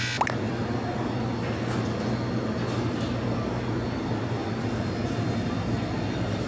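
Refrigerated display cases humming steadily, a low machine hum with a hiss over it. Under half a second in, a bright ringing tone cuts off with a click.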